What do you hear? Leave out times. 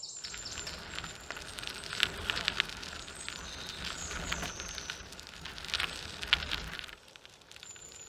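Forest ambience with birds chirping, short repeated high calls that keep coming back.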